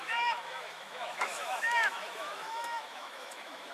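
Distant shouting from players across a soccer field: a few short, separate calls. There is one sharp knock about one and a half seconds in.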